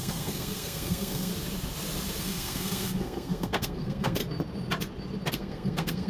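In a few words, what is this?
staple gun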